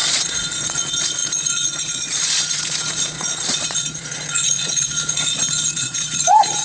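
Dry brush rustling and crackling as stems are pushed through, with one short yip from a beagle near the end.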